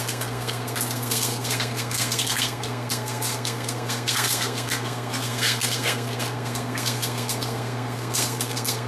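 Foil wrapper of a Pokémon TCG booster pack being torn and crinkled open by hand: a string of irregular crackles and rustles, a few louder ones, over a steady low hum.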